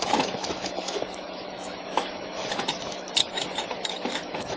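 Scattered small clicks and rattles of draft-horse harness hardware (chains, snaps and buckles) being handled while a team is hitched to the tongue.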